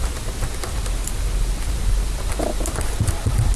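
Light clicks and taps of a computer mouse and keyboard, scattered and coming faster near the end, over a low steady hum.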